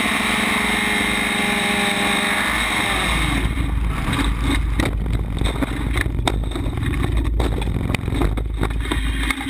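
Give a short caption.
Onboard sound of an open-wheel race car's engine held at high, near-steady revs.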